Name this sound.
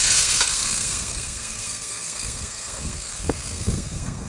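ice auger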